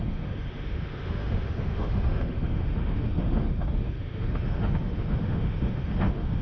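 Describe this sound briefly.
A Jeep Wrangler's front tyre splashing through a shallow creek crossing.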